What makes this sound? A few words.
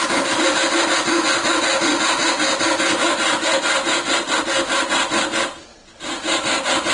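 coping saw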